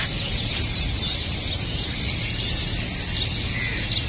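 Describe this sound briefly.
Dawn chorus: many small birds chirping and twittering continuously, their calls overlapping into a dense high-pitched chatter. A steady low hum runs underneath, with an occasional faint click.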